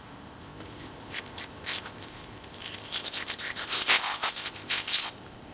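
A knife cutting through the tough skin and flesh at a bluefin tuna's collar: a rough scraping and crackling of the blade, a few strokes at first, then dense from about three seconds in, stopping just after five seconds.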